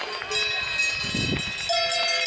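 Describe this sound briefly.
Many cowbells ringing at once from a grazing herd of cows, their clanking tones overlapping unevenly.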